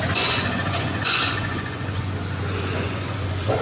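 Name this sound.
hammer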